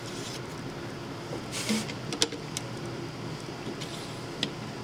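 Self-aligning bushings of a MendelMax 3D printer's Y carriage being worked by hand along steel smooth rods: a short sliding rasp about two seconds in, then a few light clicks and knocks. The new bushings are being pushed in every direction to smooth out their stiff first sliding.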